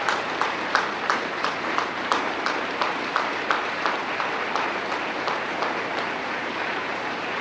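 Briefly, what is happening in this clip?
Audience applauding.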